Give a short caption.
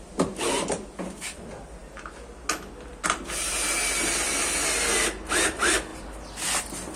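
Cordless drill-driver working screws on the front frame of a front-loading washing machine.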